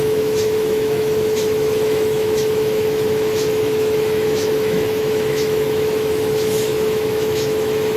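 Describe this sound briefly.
A steady, unwavering mid-pitched tone hums throughout, with faint scattered ticks over it.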